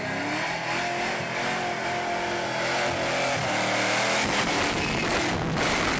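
Fox-body Ford Mustang revving hard and accelerating away, the engine note climbing and dropping repeatedly as it pulls past.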